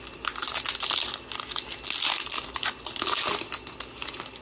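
A foil Yu-Gi-Oh! Maximum Gold booster pack being torn open by hand, the wrapper crinkling and crackling throughout, with two louder bursts about two and three and a half seconds in.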